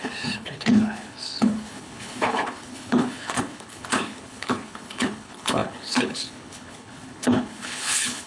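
A sleeved deck of trading cards being shuffled by hand, a run of sharp card clacks about twice a second, with one louder knock of the deck on the table a little before the end, then a brief soft brushing.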